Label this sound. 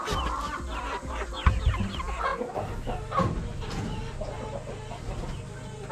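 chicken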